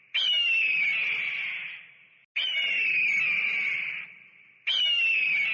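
A bird of prey's harsh, descending scream, repeated three times about every two seconds. Each scream starts suddenly and fades out, and all three calls are identical.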